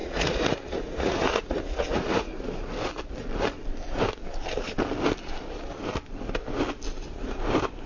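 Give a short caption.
Ice chunks coated in matcha powder being bitten and chewed, a continuous run of sharp, crisp crunches and cracks.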